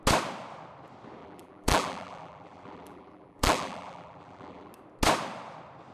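FN 509 Tactical pistol fired in slow, aimed single shots: four shots about 1.7 seconds apart, each with an echo that fades out before the next.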